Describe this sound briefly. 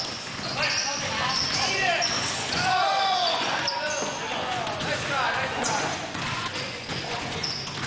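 Basketball game on a hardwood gym floor: the ball bouncing, sneakers squeaking in short high chirps, and players calling out to each other.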